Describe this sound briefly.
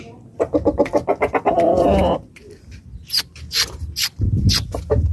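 Aseel rooster clucking: runs of quick short clucks.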